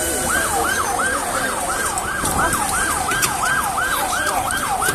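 Emergency vehicle siren in a fast yelp, rising and falling about three to four times a second, starting about half a second in.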